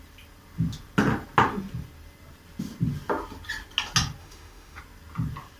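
Kitchen clatter: a metal pot set down in a plastic bowl and a plastic lid handled and pressed onto a glass pickle jar, heard as a series of short knocks and clicks in small clusters.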